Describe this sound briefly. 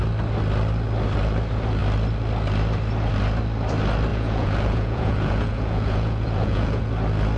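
A John Deere 820 tractor running steadily under load while a New Idea 551 small square baler works behind it, its mechanism clattering as bales are pushed up the bale chute onto the wagon. The tractor engine's low hum holds an even pitch throughout.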